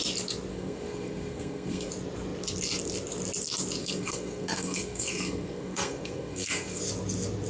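Close-up eating sounds: Samyang instant noodles being slurped and chewed, in a series of short slurps and smacks. The loudest comes about two thirds of the way through.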